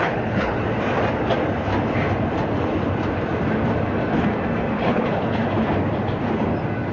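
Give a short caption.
A train rolling past, with continuous steady noise of wheels on the rails.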